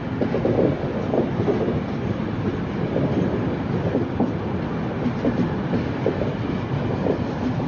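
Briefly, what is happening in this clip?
Passenger coaches of a Regio Express train rolling past on the electrified main line, the wheels clattering over rail joints.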